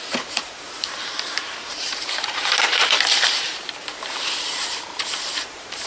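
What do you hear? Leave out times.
A sheet of pre-creased origami paper being folded and pressed flat by hand: irregular rustling and crackling with sharp crinkles.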